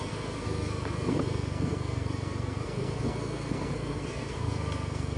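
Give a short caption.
Motorcycle engine running steadily at low road speed as it is ridden.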